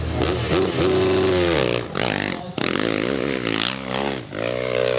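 Motorcycle engine revving, its pitch dropping about two seconds in and then rising and falling repeatedly with the throttle.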